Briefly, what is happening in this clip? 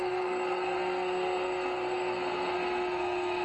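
Electric brushless motor (3648, 1200 KV) spinning a 9x6 pusher propeller on an X-UAV Talon model plane in flight, a steady loud whine.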